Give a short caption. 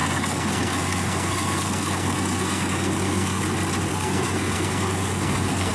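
Kubota rice combine harvester's diesel engine and threshing machinery running steadily with a low, even hum as it drives through standing rice.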